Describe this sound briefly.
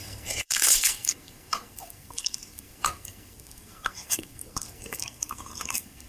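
Close-miked biting, crunching and chewing of chocolate and hard candy in a person's mouth.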